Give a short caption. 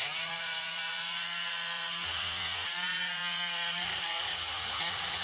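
Ridgid oscillating multi-tool with a multi-purpose blade plunge-cutting a groove along the seam of a glued-down hardwood floor plank: a loud, steady buzzing whine.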